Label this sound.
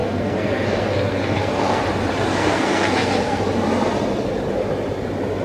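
freight train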